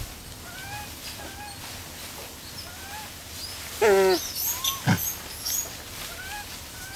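Formosan rock macaques calling: short rising chirp-like calls repeat every half second or so. About four seconds in comes one louder, wavering call lasting under half a second, and a brief thud follows about a second later.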